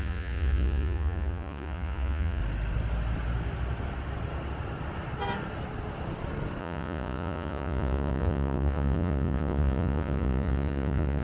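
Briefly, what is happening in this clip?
Road traffic noise.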